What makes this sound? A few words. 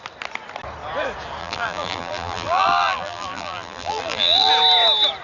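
whistle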